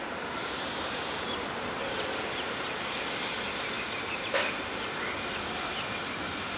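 Steady outdoor background noise with a few short bird chirps and a single sharp click about two-thirds of the way through.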